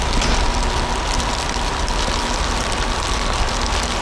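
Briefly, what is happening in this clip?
Steady idling engine rumble with a constant hiss and a faint steady hum, unchanging throughout.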